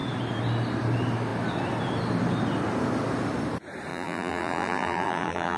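Steady outdoor background noise of distant road traffic and wind on the microphone, broken by an edit cut about three and a half seconds in. A faint high steady whistle follows the cut for about a second.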